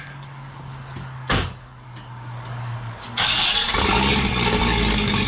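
A car door shuts with a single loud knock, then the Dodge Viper ACR's 8.4-litre V10 cranks and fires about three seconds in, settling straight into a loud, steady run through its stock resonator exhaust.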